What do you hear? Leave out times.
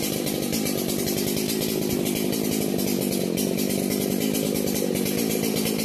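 Large two-stroke chainsaw running hard while cutting into a big tree trunk.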